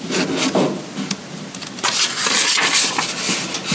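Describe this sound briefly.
A paper instruction booklet being handled: a hand rubs and presses the pages, and one page is turned with a sliding rustle.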